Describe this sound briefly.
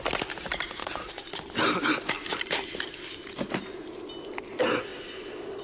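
Debris and glass clinking and pattering down just after an explosion.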